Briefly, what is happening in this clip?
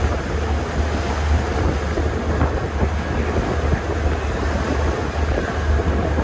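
Wind buffeting the microphone aboard a moving passenger ferry, over the steady rumble and water rush of the boat under way.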